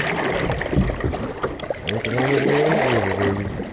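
River water lapping and trickling around a kayak drifting on the current, with a low thump about a second in. A voice murmurs briefly in the second half.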